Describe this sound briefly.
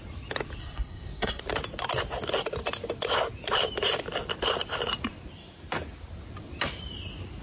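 Small birds repeatedly giving short, high chirps.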